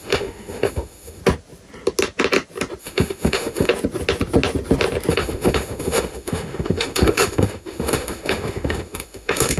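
Screws being tightened into wood with a hand screwdriver: a run of small irregular clicks and creaks as the screws are turned down.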